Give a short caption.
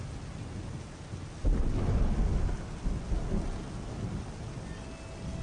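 Steady rain and wet-road noise heard from inside a moving car.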